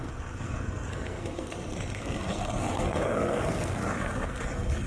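Street sounds with a steady low hum, two sharp clacks about three seconds in, then a brief swell of rolling noise that fades.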